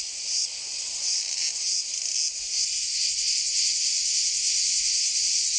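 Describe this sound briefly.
A chorus of insects buzzing, high-pitched and dense.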